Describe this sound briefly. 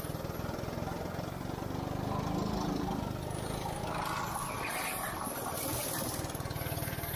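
Go-kart's small petrol engine running hard under the driver's seat, its note rising and falling through corners and straights.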